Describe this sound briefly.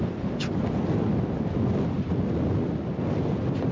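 Wind buffeting the microphone as a steady, loud rushing, broken by a few brief sharp clicks.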